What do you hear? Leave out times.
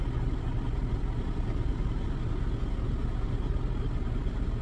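Semi truck's diesel engine idling steadily, heard from inside the cab.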